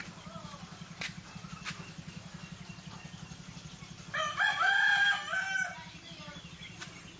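A rooster crows once, a long call of about a second and a half that starts about four seconds in, over a steady low hum.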